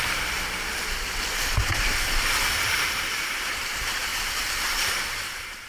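Whitewater rapids rushing and splashing around a kayak, heard from on the boat, with two sharp knocks about one and a half seconds in. The rushing fades away near the end.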